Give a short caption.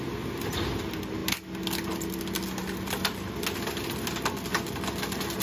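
Mack LE rear-loader garbage truck's engine and hydraulic packer running with a steady hum while the packer blade compacts tree branches, the wood giving off a run of sharp cracks and snaps.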